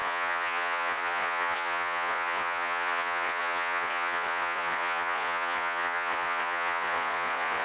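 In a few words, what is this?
applause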